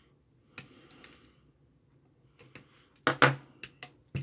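Flush cutters snipping resistor leads off the back of a circuit board with a few sharp clicks. About three seconds in come several louder knocks as the board is turned in its holder.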